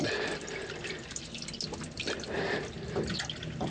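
A stream of water spurting from the opened vent fitting of a PSS dripless shaft seal and splashing unevenly into the bilge. The water keeps coming even though the valve has been closed, which is called unusual.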